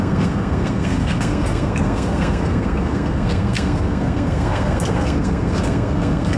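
A person chewing tomato slices eaten by hand, with short wet mouth clicks and smacks scattered irregularly over a steady low background hum.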